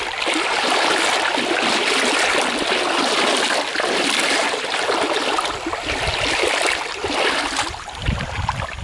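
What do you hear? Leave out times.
Shallow river water flowing and trickling.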